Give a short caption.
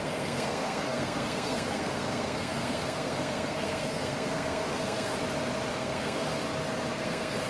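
Tymi Octans-126X OPP laminating machine running.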